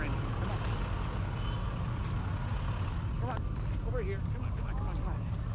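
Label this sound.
vehicle horn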